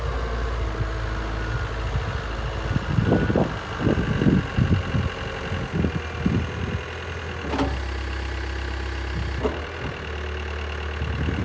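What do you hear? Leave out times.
Caterpillar 907H compact wheel loader's diesel engine running, its revs shifting up and down as it drives and works the hydraulic snow plow.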